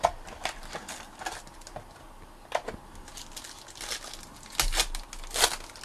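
Foil wrapper of a 2022-23 Panini Obsidian basketball card pack being torn open and crinkled by hand: a run of sharp crackles, loudest about four and a half seconds in.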